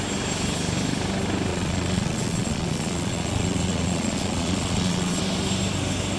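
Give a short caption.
AgustaWestland AW139 twin-turbine ambulance helicopter running on the ground with its rotors turning, a steady high turbine whine over the low, even hum of the rotor and engines, waiting before lift-off.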